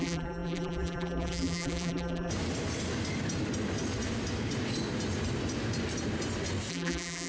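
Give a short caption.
Double-stack intermodal freight cars rolling past a grade crossing, their steel wheels clattering steadily over the rails. The crossing's mechanical bell rings throughout.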